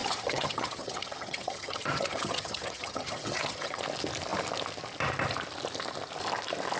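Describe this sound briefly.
A pot of banga (palm-nut) soup with meat and fish boiling hard, a steady bubbling and crackling, with a few louder knocks spread through it.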